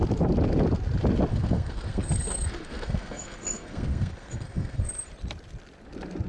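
An off-road vehicle's engine running on the move, with wind buffeting the microphone and knocks from rough ground. The noise dies down after about three seconds, and about six seconds in the engine settles into a steady idle hum.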